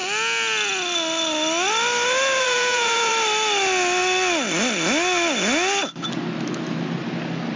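Power grinding tool working the inside of a notch in chromoly tube. Its motor whine sags and wavers as it bites, dips sharply twice about five seconds in, and cuts off suddenly about six seconds in.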